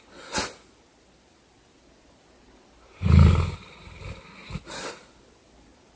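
Sleeping dog snoring: a couple of short snorts near the start, one loud, low snore about three seconds in, then a few quieter snuffles.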